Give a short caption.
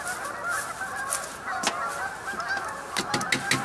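A dense, steady chorus of many overlapping animal calls, honk-like to the ear.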